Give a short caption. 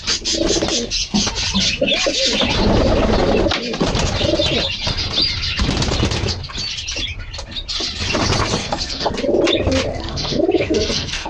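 Domestic pigeons cooing again and again, mixed with wing flapping and splashing as birds bathe in bowls of water.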